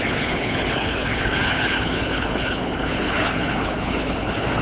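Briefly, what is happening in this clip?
American Eagle Embraer regional jet landing: the steady rush of its two rear-mounted turbofans.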